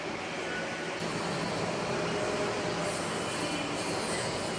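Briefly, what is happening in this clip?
Steady, dense noise of a metal fabrication shop floor, with machinery running and metalworking going on.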